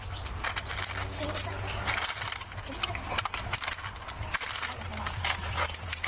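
Close crunching and chewing of a crunchy puffed snack, mixed with the crackle of a foil snack bag as a hand reaches into it. A steady low rumble runs underneath.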